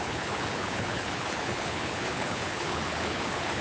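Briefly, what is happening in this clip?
Steady rain falling, an even hiss with no single drops standing out and no change in strength.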